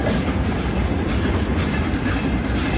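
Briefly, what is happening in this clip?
Freight wagons of a slow shunting train rolling past on the rails, their wheels clacking over the rail joints, steady and loud.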